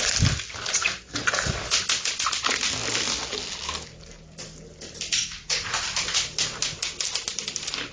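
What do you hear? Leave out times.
Hands kneading and squeezing a big mass of slime mixed with foam beads.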